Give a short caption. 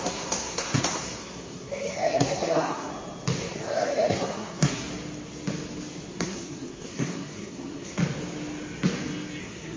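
Basketball bouncing on a hard court floor.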